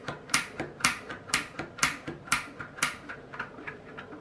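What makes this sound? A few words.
clicking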